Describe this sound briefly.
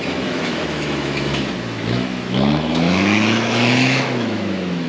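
Off-road 4x4 SUV's engine revving up and falling back again and again as it crawls over rocks in a shallow creek, with two spells of water splashing from the tyres.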